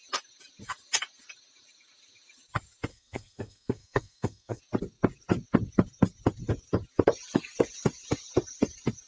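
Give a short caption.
A few scrapes of a hoe in loose soil.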